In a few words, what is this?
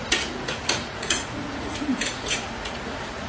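cutlery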